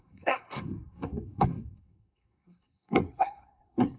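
Long-handled timber chisel driven into a log, chopping and splitting out wood in a notch. A quick run of sharp chops in the first two seconds, then two more single chops about a second apart.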